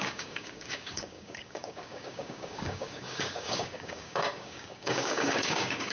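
Paper sheets rustling and being handled at a table, with faint scattered light knocks, a sharp click about four seconds in and a louder rustle of paper near the end.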